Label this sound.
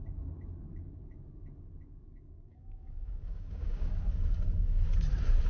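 car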